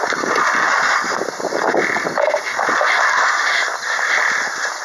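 Outdoor ambience: a steady hiss with faint, irregular footsteps on dirt and a brief short sound about two and a half seconds in.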